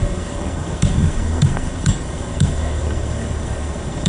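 Five sharp, faint clicks from a computer mouse and keyboard, at uneven intervals, the last near the end, as vertices are selected, grabbed and dropped in the Blender editor.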